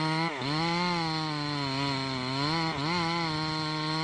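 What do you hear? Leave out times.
Maestro 6500L two-stroke mini chainsaw cutting into the trunk of a large, hard acacia tree. The engine's pitch drops and recovers again and again as the chain bites into the dense wood under load.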